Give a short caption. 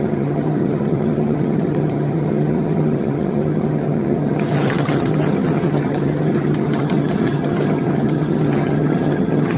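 Airliner cabin noise during landing: steady jet noise.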